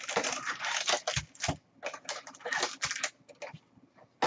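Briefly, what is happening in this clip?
Foil wrappers of 2016 Bowman's Best card packs crinkling and tearing as the packs are opened and the cards handled: irregular spells of crackling rustle with short pauses between, over a faint steady hum.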